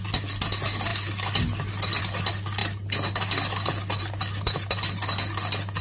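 Wire balloon whisk beating an egg and sugar in a stainless steel pot: fast, steady scraping strokes of the wires against the metal, stopping shortly before the end.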